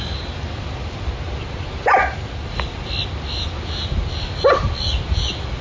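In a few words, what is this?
dog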